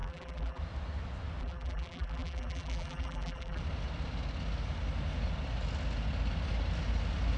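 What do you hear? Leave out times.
2M62U two-section diesel locomotive running with its 14D40 two-stroke diesel engines, the heavy low rumble growing louder as it approaches hauling freight wagons.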